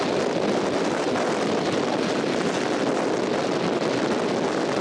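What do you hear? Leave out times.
Strong gusty wind roaring steadily and buffeting the microphone.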